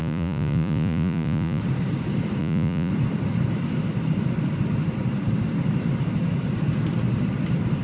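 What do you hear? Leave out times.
Shinkansen bullet train running at about 290 km/h, heard inside the passenger cabin as a steady low rumble.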